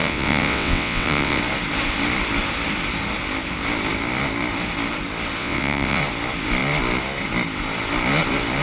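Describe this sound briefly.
Several dirt bike engines revving up and down together as the riders race around the course, the pitches rising and falling over one another.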